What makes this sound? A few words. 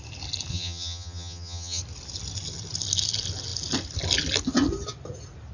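pouring water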